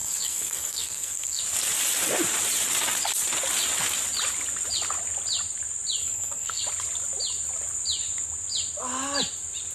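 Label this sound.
wading water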